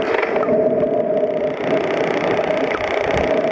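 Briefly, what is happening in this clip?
Steady droning hum of a boat engine heard underwater, two even tones holding level.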